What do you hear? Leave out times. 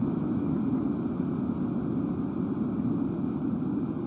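Propane-fired metal melting furnace running steadily, its burner giving a constant deep rush of flame while it heats a crucible of scrap copper wire toward melting.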